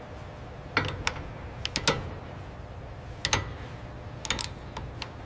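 Wrench ratcheting on a bolt: sharp metallic clicks in small pairs and groups, some with a short ring, over a steady low machinery hum.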